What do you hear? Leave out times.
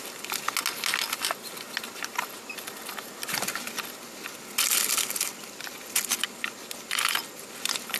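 Hands scooping, dropping and pressing loose, moist substrate into plastic tubs.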